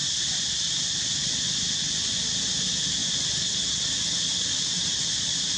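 A steady, high-pitched hiss over a low rumble.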